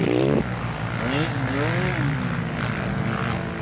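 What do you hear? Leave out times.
Sport quad bike (ATV) engines revving hard as the quads ride over a dirt-track jump. Their pitch repeatedly climbs, breaks at each gear change and drops again.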